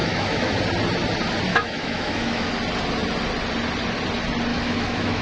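Gear oil draining from a rear differential into a metal drain pan: a steady pouring hiss, with one sharp click about one and a half seconds in.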